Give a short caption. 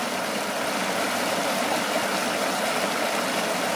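Shallow river water rushing and churning over stones and a small drop, a steady rushing hiss without a break.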